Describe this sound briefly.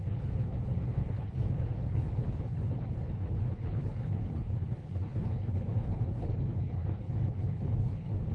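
Car driving at a steady speed: a steady low rumble of engine and tyres on the road, heard from inside the cabin.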